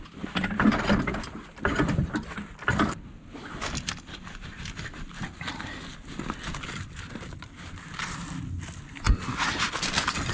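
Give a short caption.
Irregular clinks, scrapes and knocks of steel parts and hand tools being worked on a snowplow's mount latch.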